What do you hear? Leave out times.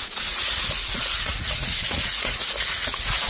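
Aluminium foil crinkling and crackling as a food parcel is folded and pressed tight by hand, with a bird calling now and then in the background.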